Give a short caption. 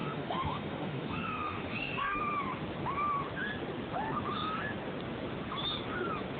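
Two-week-old Neva Masquerade kittens mewing: many short, thin, high calls, one after another and sometimes overlapping.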